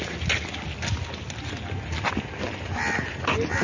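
Footsteps of several people walking on a gravelly dirt road, with a few short animal calls near the end.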